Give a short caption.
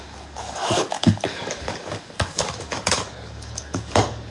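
Handling noises: rustling, light clicks and a few sharp knocks as a pouch is rummaged through and small objects are set on a plastic-covered table.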